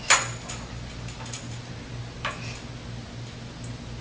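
Hands grabbing and gripping a steel pull-up bar: one sharp metallic clack just after the start, then a fainter knock about two and a half seconds in, with a few light ticks between, over a steady low hum.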